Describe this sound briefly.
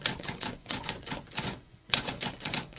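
Typewriter typing.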